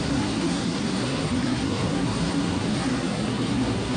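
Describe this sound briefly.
Diesel harvest machinery, a combine and farm tractors, running steadily with a constant engine hum. The sound changes abruptly several times where separate clips are cut together.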